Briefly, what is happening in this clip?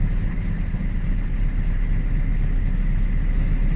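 Engine of a vehicle towing a stuck van out on a strap, running steadily under load: a steady low rumble inside the cab, with a faint steady high whine.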